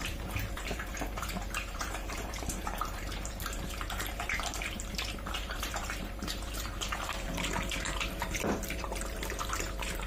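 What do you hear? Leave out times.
Two Jack Russell terriers eating wet food from bowls: faint, wet chewing, smacking and licking made of many small clicks.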